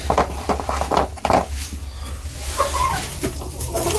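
Hen's eggs being set one at a time into a plastic egg carton: a run of light clicks and taps, the sharpest about one and a half seconds in.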